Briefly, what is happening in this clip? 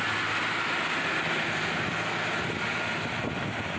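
Loaded Ashok Leyland 3718 fourteen-wheel truck's diesel engine pulling up a ghat climb as it passes close by.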